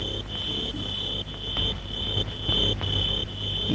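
Crickets chirping: a faint, high, continuous trill with brief breaks every half second or so, the night-time ambience of the scene.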